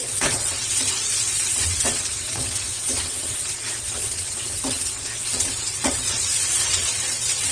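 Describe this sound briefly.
Coarsely ground green pea paste sizzling in oil in a non-stick pan over a steady hiss.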